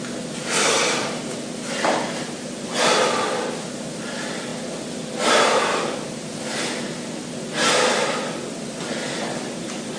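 A man's breaths during a weightlifting set: five short, noisy breaths at a regular pace of about one every two and a half seconds, over a faint steady hum.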